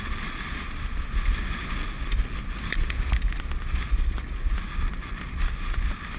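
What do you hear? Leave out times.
A bike rolling over a rough dirt trail behind a pulling dog: steady tyre rumble and rattling, with wind on the microphone and an occasional sharp knock.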